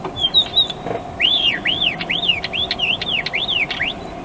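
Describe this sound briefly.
Isabelline wheatear singing.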